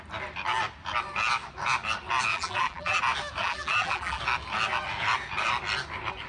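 A flock of flamingos honking, many calls overlapping in a continuous clamour that thickens about half a second in.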